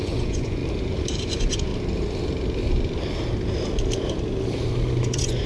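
A steady low background rumble with a few faint light clicks and rustles as a fish is held against a tape measure on a rock.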